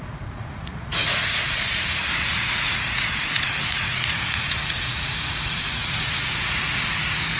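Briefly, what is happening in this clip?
Aerosol can of gold spray paint spraying.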